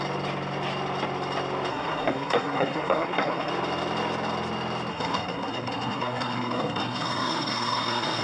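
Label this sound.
bench grinder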